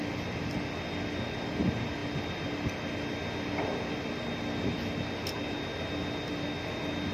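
Steady drone of ship's engines and machinery, with a regular pulsing hum and a few faint knocks.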